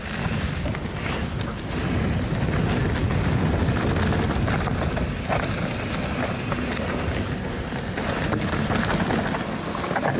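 Steel hardtail mountain bike riding fast down a rocky, gravelly trail: wind rushing over the camera microphone, tyres on loose stone, and occasional knocks from the bike over bumps. The noise eases near the end.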